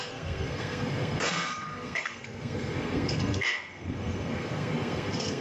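Kitchen knife striking a stainless steel plate while cutting aloe vera leaves: about five sharp, ringing clinks at irregular intervals.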